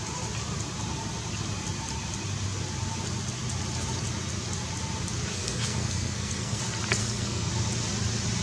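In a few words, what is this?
vehicle engine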